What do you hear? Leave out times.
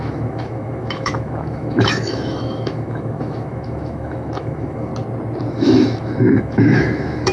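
Eating sounds: quiet chewing of fried dried fish and rice, with the clink and scrape of a fork on a plate.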